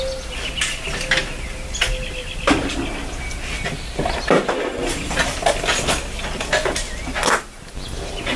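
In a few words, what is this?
motorcycle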